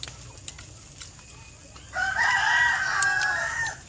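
A rooster crowing once, a single call of nearly two seconds starting about halfway through.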